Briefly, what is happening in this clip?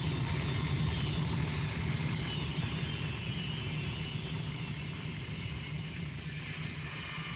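Zipline trolley pulleys running along the steel cable with wind rushing past, a steady rumbling whir that fades as the rider slows and a faint whine that drops in pitch.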